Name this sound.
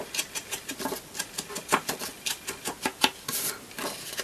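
ink dauber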